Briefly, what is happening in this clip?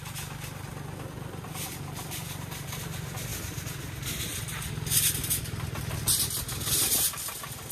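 Single-cylinder diesel engine of a three-wheeled công nông farm truck running steadily while hauling a load, with a rapid, even chugging.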